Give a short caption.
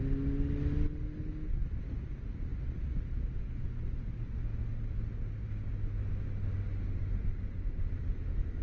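Motorcycle engine heard from inside the rider's helmet over a steady low wind and road rumble.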